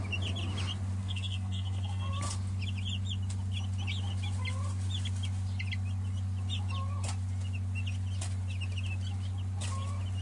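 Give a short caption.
A brood of young chicks peeping continuously, many short high peeps overlapping. A steady low hum runs underneath.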